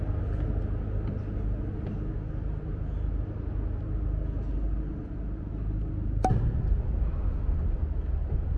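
A ship's engines make a steady low drone, heard aboard the ferry, with one sharp knock about six seconds in.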